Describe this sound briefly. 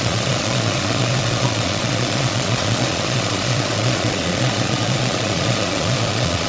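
Steady motor hum with an even rush of air, as from a kitchen fan running, at a constant level throughout.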